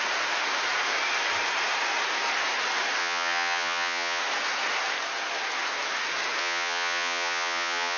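A large arena audience applauding steadily in a dense, even roar of clapping, with a few short whistles.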